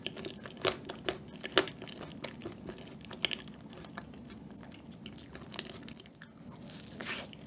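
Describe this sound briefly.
Close-miked biting and chewing of a soft cake.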